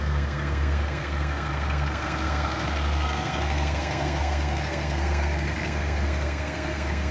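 Low, steady diesel engine rumble with a slow pulsing beat from a State Railway of Thailand passenger train moving slowly past.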